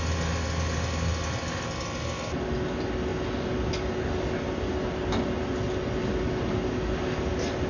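A Tormach 1100MX CNC mill runs its cut with a steady hum and the hiss of flood coolant spraying the workpiece. This cuts off sharply about 2.3 s in, leaving a steady hum and a few light metal clicks as a tap is hand-turned with a wrench into an aluminium part.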